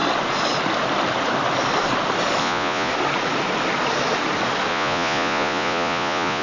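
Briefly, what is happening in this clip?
Steady rushing of flowing stream water.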